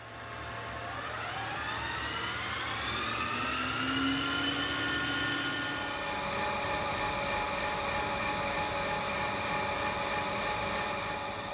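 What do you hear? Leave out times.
Metal lathe starting up.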